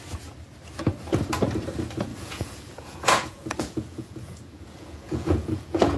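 Plastic action figures being handled and repositioned on a shelf: a string of irregular clicks and knocks, the sharpest about three seconds in and again near the end.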